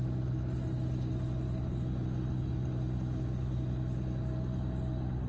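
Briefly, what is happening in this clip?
Vehicle cab interior at highway cruising speed: the engine drones at a steady low pitch under constant road and tyre noise.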